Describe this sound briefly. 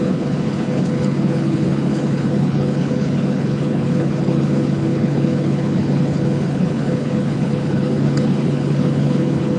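Steady cabin noise inside a taxiing Boeing 737.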